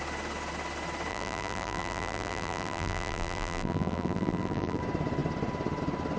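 A steady mechanical engine drone with a thin, high, steady whine. About three and a half seconds in, it turns into a fast, even, low beating.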